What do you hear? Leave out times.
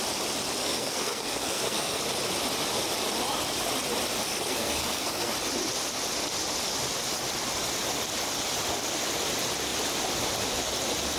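Floodwater of the overflowing Geul river rushing fast through a street: a steady, loud rush of water.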